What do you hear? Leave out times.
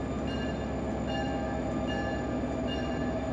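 EMD GP40PH-2 diesel locomotive and its train rolling slowly through a curve, with long high squealing tones that slowly rise and fall over the engine's running rumble.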